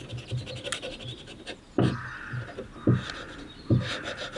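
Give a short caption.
A scouring pad scrubbing the oiled steel blade of a pair of garden shears in short, irregular rubbing strokes.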